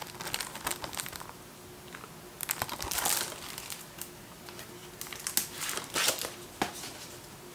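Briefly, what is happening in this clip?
Plastic shrink wrap on Blu-ray cases crinkling as the cases are handled, in several short rustling bursts with quiet gaps between them.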